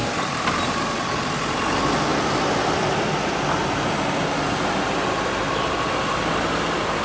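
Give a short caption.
JCB backhoe loader's diesel engine running under working load, its speed rising and falling as it works.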